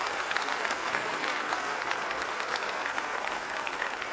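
Audience applauding, a dense patter of many hands clapping that holds steady and begins to fade near the end.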